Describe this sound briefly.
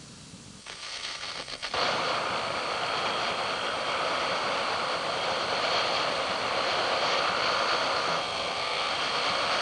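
A helicopter's turbine engine running steadily: a constant rush with a faint whine, holding level with no rise or fall.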